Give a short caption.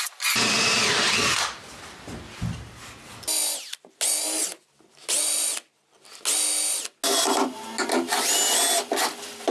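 Cordless Makita drill-driver driving screws into pine slats.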